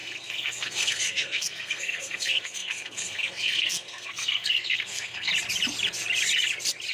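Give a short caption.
Many budgerigars chattering together: continuous warbling and chirping, dense and high, with frequent sharp chirps.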